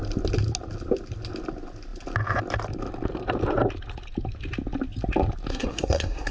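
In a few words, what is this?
water splashing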